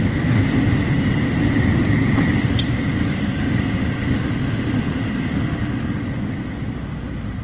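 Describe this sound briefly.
Riding noise of a small scooter heard from a helmet camera: the engine running under a steady rush of wind over the microphone.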